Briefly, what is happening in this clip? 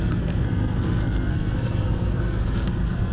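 An engine idling steadily, with a constant low hum and scattered faint clicks over it.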